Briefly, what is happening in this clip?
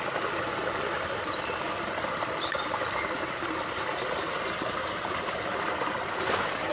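Beef steak sizzling and crackling in a shallow iron pan over wood embers, with a blade scraping at the meat.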